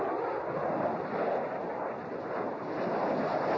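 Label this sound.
jet engine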